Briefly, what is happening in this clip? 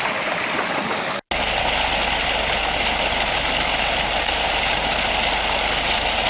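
Steady rush of running water, broken by two abrupt cuts, with three short sharp clicks.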